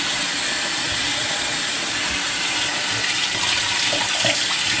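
Kitchen faucet running steadily into a stainless steel sink, the stream splashing over fish fillets being rinsed by hand. The water shuts off abruptly near the end.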